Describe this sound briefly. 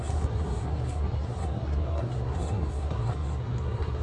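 Inside a semi-truck cab at highway speed: a loud, steady low drone of engine and road noise, with faint irregular light ticks over it.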